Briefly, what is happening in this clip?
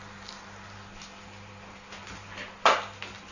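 Beaten egg sizzling in hot oil in a frying pan.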